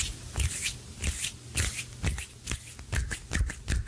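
Close-mic hand sounds: fingers and palms rubbing, brushing and pressing together in an irregular string of crackles and soft thumps, about two to three a second.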